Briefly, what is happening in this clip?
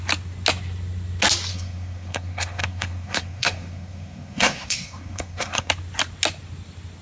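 Crosman GF529 spring-powered bolt-action airsoft sniper rifle firing repeatedly.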